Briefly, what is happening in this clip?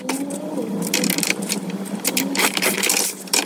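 Paper trimmer's scoring blade drawn along its rail, scoring fold lines into white cardstock, with the card sheet shifted and slid between strokes: repeated short scraping strokes and sharp clicks.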